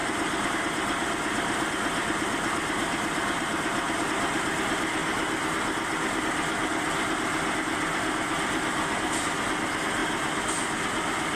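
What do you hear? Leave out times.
Itema R9500 rapier weaving loom running at speed: a loud, steady, dense mechanical clatter.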